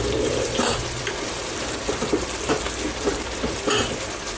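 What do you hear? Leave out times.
Thick flour-thickened sauce simmering in a skillet with a faint steady sizzle. It is broken by a few sharp clicks and knocks of utensils and cookware.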